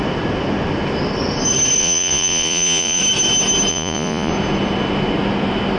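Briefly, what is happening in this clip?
E7-series Shinkansen train rolling slowly into the platform and braking to a stop.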